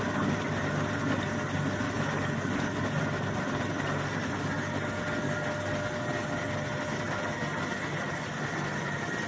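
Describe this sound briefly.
Motor-driven soybean washing machine running steadily: a constant hum from the drive motor and belt, with soybeans churning in the water tank.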